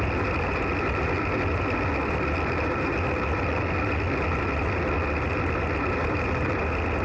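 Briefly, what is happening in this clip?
Steady wind rush buffeting a bike-mounted action camera's microphone, mixed with road-bike tyre noise on asphalt, at racing speed of about 40–55 km/h in a pack. A constant whistling tone runs through the noise.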